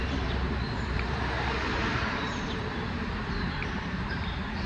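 Outdoor background: a steady low rumble with a few faint, short bird chirps scattered through it.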